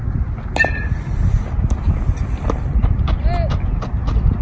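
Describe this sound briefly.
Outdoor ballfield sound with a steady low wind rumble on the microphone and faint, far-off voices of players and coaches.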